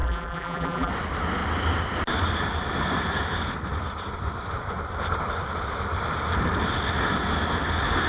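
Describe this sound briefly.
Strong wind buffeting an action camera's microphone while kitesurfing, with the rush of the board through choppy, foaming surf.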